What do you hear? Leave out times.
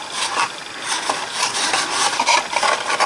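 Scored cardstock rustling and rubbing as it is handled and bent along its folds.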